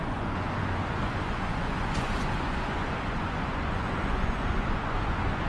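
Steady rush of highway traffic, with a brief high hiss about one and a half seconds in.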